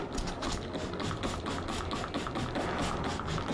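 Trigger spray bottle of hair-bond booster pumped over and over in quick succession, several sprays a second, misting the additive into freshly mixed bleach.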